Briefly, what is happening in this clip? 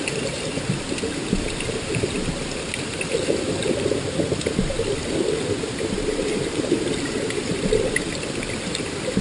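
Muffled underwater ambience picked up by a camera submerged in its waterproof housing: a low, uneven rumble of moving water with a few faint clicks.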